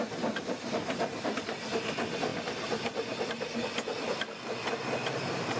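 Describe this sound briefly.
Narrow-gauge double Fairlie steam locomotive hissing steam from its cylinder drains.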